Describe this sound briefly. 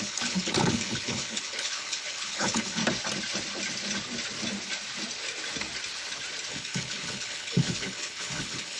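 Light, irregular clicks and small knocks over a steady hiss, close to the movement of an old ATO-type electric pendulum clock.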